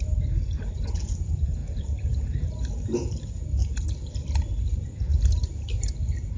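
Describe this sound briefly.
Small solar-powered fountain jet splashing and dripping into a shallow pond.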